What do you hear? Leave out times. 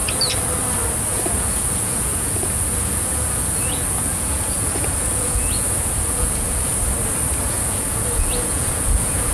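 Steady, high-pitched buzzing drone of insects.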